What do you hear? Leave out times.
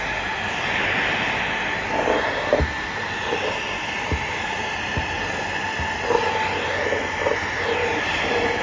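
Xiaomi Mi Vacuum Cleaner Mini handheld vacuum running steadily on the lower of its two power settings, with a few light knocks as the brush nozzle meets the furniture.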